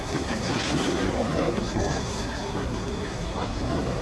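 Ice rink crowd: skate blades scraping and gliding on the ice, with people talking in the background and a steady low rumble.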